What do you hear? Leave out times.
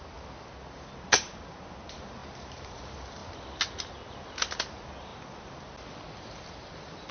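Airsoft guns firing: one sharp snap.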